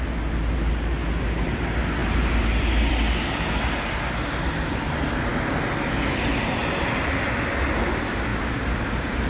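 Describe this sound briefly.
City street traffic.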